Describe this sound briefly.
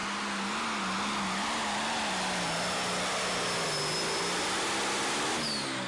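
John Deere 6030 limited pro stock pulling tractor's turbocharged diesel engine running flat out under load as it pulls the sled, its note climbing and wavering as it goes.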